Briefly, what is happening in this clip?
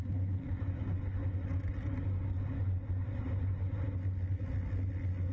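Heavy, steady wind rumble on a bike-mounted action camera's microphone while riding in a road-race pack at about 20–25 mph.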